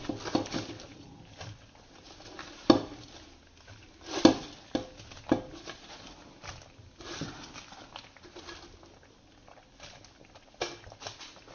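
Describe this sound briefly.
Wooden spoon stirring thick kadhi curry in a stainless steel pot, with irregular knocks and scrapes of the spoon against the pot.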